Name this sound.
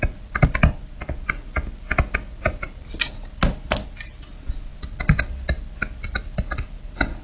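stylus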